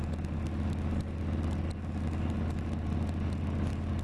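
Harley-Davidson touring bagger's V-twin engine running steadily while cruising, heard from the rider's seat.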